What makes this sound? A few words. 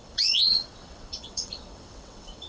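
goldfinch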